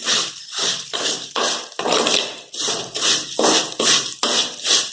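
Spoon stirring and scraping vermicelli around a clay pot as it roasts in ghee on a low flame, in short faint strokes about twice a second.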